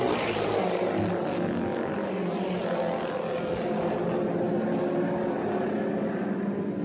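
Classic racing motorcycles passing close by at speed, one going past about half a second in. Their engines then keep running as they ride away, the note dropping in pitch and fading near the end.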